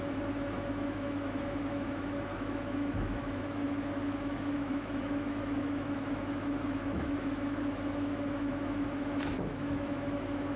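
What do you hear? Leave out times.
Steady mechanical hum of a refrigerated truck's cooling unit running in the cargo box, with a few knocks of cardboard boxes being handled.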